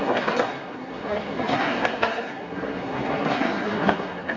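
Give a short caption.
Rotar hydraulic pulveriser on an excavator crushing a reinforced concrete deck: a continuous grinding clatter of concrete cracking and rubble falling, with many sharp cracks throughout.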